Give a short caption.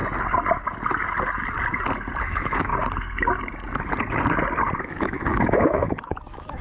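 Water gurgling and sloshing close to the microphone, with many small crackles.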